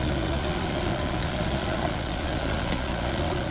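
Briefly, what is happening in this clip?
Kubota M6040S tractor's diesel engine running steadily under load while it drives a rotary tiller through flooded rice-paddy mud.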